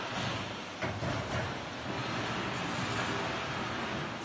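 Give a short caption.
QT12-15 concrete block-forming machine running through its moulding cycle: a loud, steady mechanical clatter with several sharp knocks and clanks as the freshly formed bricks are pushed out on their pallet.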